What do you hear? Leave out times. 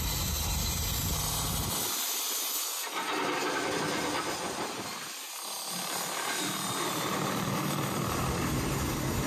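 Bucyrus-Erie 50-B steam shovel working as it digs and swings, its steam engines running with a steady hiss of steam and mechanical clatter.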